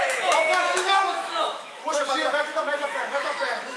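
Chatter of spectators: several voices talking and calling out at once, overlapping, with no clear words and a short lull just before the middle.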